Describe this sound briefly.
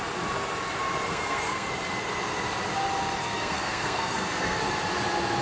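DLR B07-stock light-rail train heard from inside the carriage, its traction motors whining with a slowly falling pitch over the rumble of the wheels on the rails as the train slows into a station.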